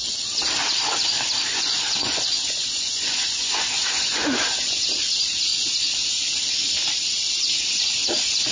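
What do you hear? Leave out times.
Steady high-pitched chorus of insects such as crickets or cicadas.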